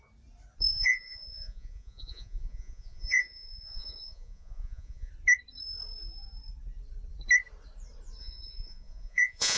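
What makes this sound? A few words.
air rifle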